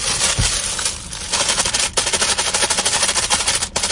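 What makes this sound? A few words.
plastic packaging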